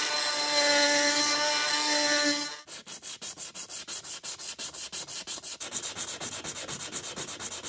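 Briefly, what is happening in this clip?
A rotary tool spinning a brass wire brush on the blowtorch tank's metal filler neck, with a steady whine.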